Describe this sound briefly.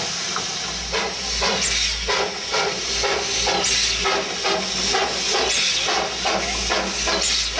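Darjeeling Himalayan Railway B Class 0-4-0 saddle tank steam locomotive pulling away with its train.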